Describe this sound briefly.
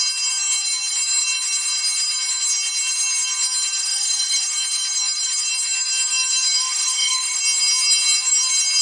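Altar bells rung steadily through the elevation of the chalice at the consecration of the Mass.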